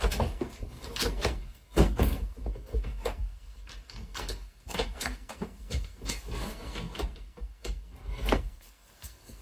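Parts of a custom water-cooled PC being handled and fitted by hand: a string of irregular clicks, taps and knocks, with the heaviest knock about one and a half seconds in.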